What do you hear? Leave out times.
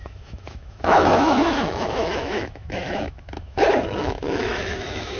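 Tent door zipper being unzipped from inside in two long pulls.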